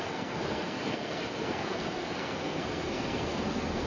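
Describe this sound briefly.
Freight train passing: a steady rumble and rolling noise of wagons on the rails that hardly changes.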